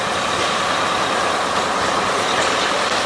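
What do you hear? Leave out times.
Diesel locomotive running steadily, with a few short clicks over it.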